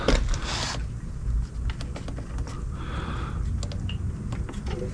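Button presses on the control keypad of a Pentair variable-speed pool pump: a scattering of separate small clicks as the pump is set to a low speed.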